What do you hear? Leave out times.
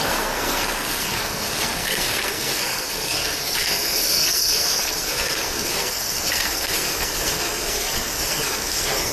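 Riding noise from a mamachari city bicycle.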